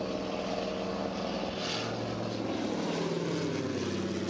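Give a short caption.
Single-engine propeller firefighting plane flying low overhead. Its engine drone grows louder as it comes in.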